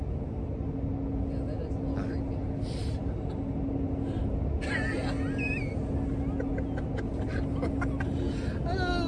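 Steady low road and engine rumble inside a moving pickup truck's cab, with a constant low hum under it. A burst of laughter comes about four and a half seconds in, and a voice starts up near the end.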